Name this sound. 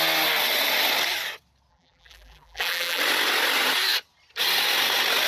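chainsaw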